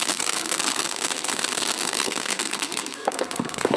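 Ground fountain firework spraying sparks: a steady hiss packed with dense, rapid crackling.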